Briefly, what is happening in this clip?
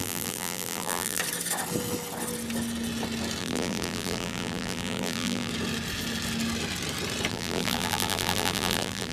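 Gas torch flame hissing against a brass radiator tank while the acid flux on the hot metal sizzles, with scattered crackles. This is the acid being heated to lift corrosion off the brass before soldering.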